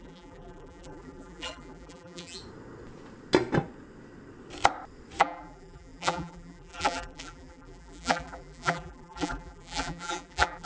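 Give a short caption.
A large kitchen knife chops green onion and chili peppers on a wooden cutting board. A few scattered strokes come first.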